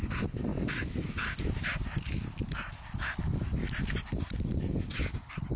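Two Bedlington terriers play-fighting, making short high-pitched cries about twice a second over a steady low rumble.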